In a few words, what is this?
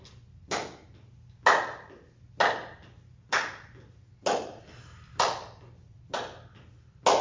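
exercise taps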